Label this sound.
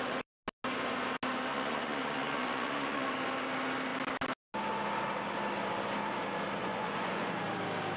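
tractor engine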